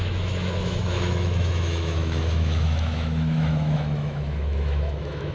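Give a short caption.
Propeller aircraft flying past.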